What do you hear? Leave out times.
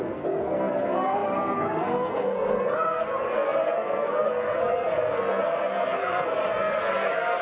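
Red Bull Racing Formula 1 car's 2.4-litre Renault V8 at high revs.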